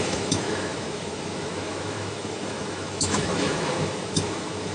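Three faint computer mouse clicks, one about half a second in, one just after three seconds, and one about a second later, over near silence.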